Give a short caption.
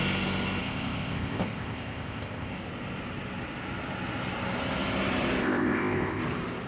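Road traffic: several motor vehicles pass one after another, each engine sound swelling and fading.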